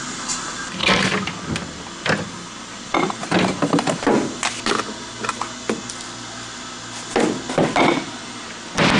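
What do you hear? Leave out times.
A stainless stovetop kettle and glass mugs being handled: a string of irregular knocks and clatters.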